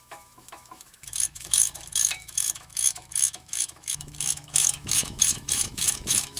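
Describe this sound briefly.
Socket ratchet clicking as it runs a brake caliper bracket bolt in, in quick, even strokes.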